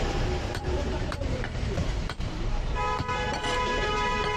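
Butcher's cleaver chopping goat meat on a wooden log chopping block: sharp chops, roughly two a second. About three seconds in, a long steady vehicle horn sounds over the chopping.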